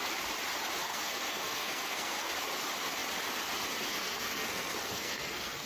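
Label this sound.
waterfall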